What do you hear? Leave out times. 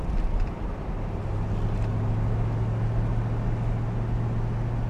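Chevrolet Camaro's 6.2-litre V8 running steadily at cruising speed, a low engine hum under constant road noise.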